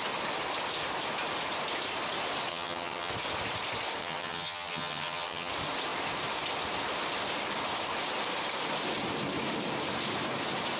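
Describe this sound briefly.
Heavy rain pouring steadily onto parked cars and pavement in a summer rainstorm.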